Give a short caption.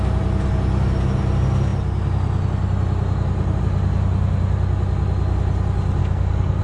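Freightliner Classic XL semi truck heard from inside the cab on a wet road: steady tyre and road noise with a few sharp clicks.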